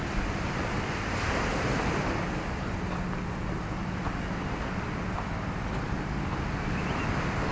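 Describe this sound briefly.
Steady outdoor wind rumbling on the microphone, with a rushing haze of wind and surf behind it and a few faint high chirps.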